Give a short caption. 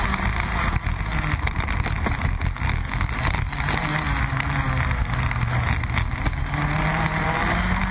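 Rotax Max 125cc two-stroke kart engine heard from on board the kart, its revs climbing and dropping again and again as it accelerates out of corners and backs off into the next.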